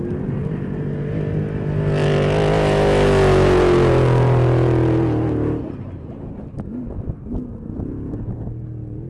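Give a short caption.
Off-road racing trophy truck engines at full throttle as trucks race close past.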